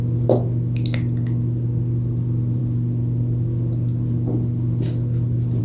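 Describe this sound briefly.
Steady low hum, with a few light clicks and taps from a lip gloss tube and its wand applicator being handled.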